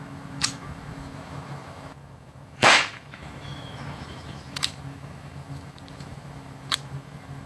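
A single shot from an Astra Cub pocket pistol firing a CCI .22 Short CB round: one sharp crack about two and a half seconds in. Lighter metallic clicks from the pistol being handled come before and after it, one near the start and a louder one about half a second in, then two more later. The low-powered CB round is too weak to cycle the action.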